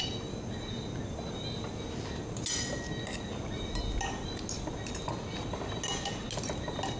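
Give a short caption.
Spoons and forks clinking against plates and bowls while people eat, a scattered run of sharp clinks over faint room tone.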